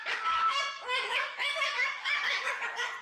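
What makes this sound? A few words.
cockatoo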